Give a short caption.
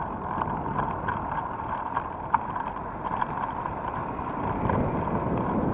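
Wind noise on the microphone and tyre hiss on wet pavement from a mountain bike riding along.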